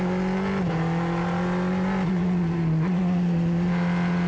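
Engine of a Wolf sports-prototype race car heard from on board, running hard at about 5,000 rpm in third gear while accelerating. Its pitch holds nearly level, with a few brief dips.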